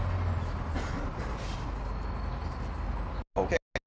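Steady low rumble and hiss of street traffic. The sound cuts out abruptly near the end, with short gaps.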